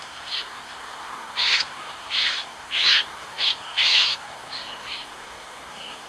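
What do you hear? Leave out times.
Bowerbirds calling.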